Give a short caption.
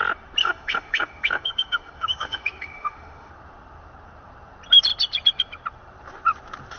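Bald eagles calling: series of high, rapid chittering notes, repeated again and again with short pauses, as an adult drives a juvenile off its perch.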